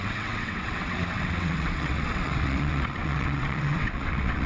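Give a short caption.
Race pickup truck's engine heard from a camera mounted on the truck, its pitch rising and falling as it accelerates and backs off, over a steady hiss of rain and wind.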